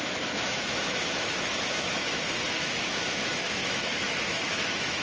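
Heller 1809EXL air-convection reflow oven running, its blowers giving a loud, steady rush of air.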